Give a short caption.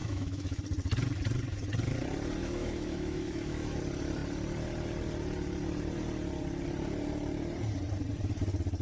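ATV engine running and revving as the four-wheeler works through deep mud, the engine note rising and falling repeatedly with the throttle.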